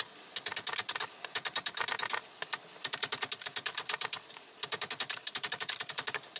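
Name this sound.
hatchet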